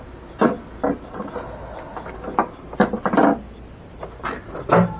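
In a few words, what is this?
hand tools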